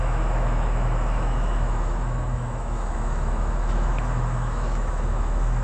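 Steady background hum and hiss, with a faint tick about four seconds in.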